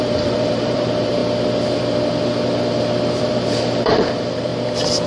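Microwave oven running with a steady hum while heating an egg in a bowl of water. About three and a half seconds in comes a single sharp knock.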